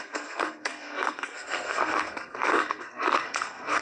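Refrozen ice chunks being bitten and chewed close to the microphone: a quick, uneven run of sharp crunches, about two to three a second.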